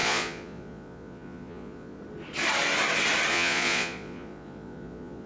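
Hairspray sprayed onto hair in two hissing bursts: a short one right at the start and a longer one of about a second and a half midway through.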